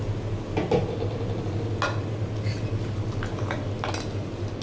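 Metal spoon stirring boondi into thin curd in a glass bowl, with a few sharp clinks of the spoon against the glass, the clearest about two seconds in, over a low steady hum.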